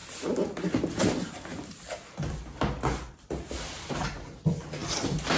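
Cardboard boxes being handled: irregular rustling, scraping and knocks as boxed power tools are shifted in and out of a large shipping carton, with a heavy thump near the end.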